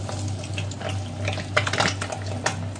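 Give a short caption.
Flour-coated boiled eggs frying in hot oil in a metal kadhai.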